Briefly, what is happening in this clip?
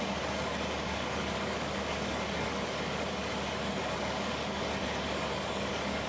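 John Deere 4230 tractor's diesel engine running steadily at a constant speed, heard up close by the engine bay.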